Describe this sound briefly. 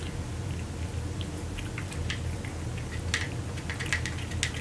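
Several cats eating wet cat food from a shared platter: irregular small wet chewing clicks and smacks, scattered throughout, over a steady low hum.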